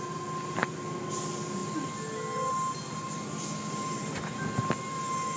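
Automatic car wash heard from inside the car: a steady rumble of water spray and cloth brushes working over the car, with a sustained high whine and a few sharp knocks as the cloth strips hit the body.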